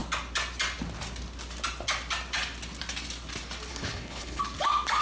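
Puppies' claws and paws clicking and pattering irregularly on a tile floor as a litter of basset hound puppies trots about. Near the end, a short rising high whine.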